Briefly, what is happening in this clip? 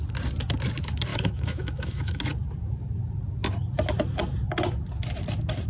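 Screwdriver working worm-drive hose clamps on an intake pipe's rubber coupler, giving a scattered run of small metal clicks and scrapes over a steady low hum.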